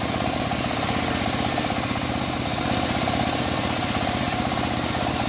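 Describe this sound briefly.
Homemade bandsaw mill running steadily on its belt-drive engine while teak boards are fed through the blade and sawn lengthwise, a loud, even machine noise with a fast pulsing.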